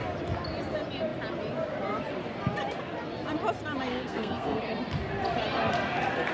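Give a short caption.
Basketball bouncing on a hardwood gym floor over the chatter of a large crowd in a gymnasium.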